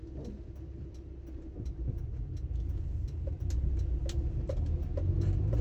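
A car's engine and tyres on a wet road, heard inside the cabin, growing louder as the car picks up speed. Rain taps on the windshield and roof in irregular sharp ticks.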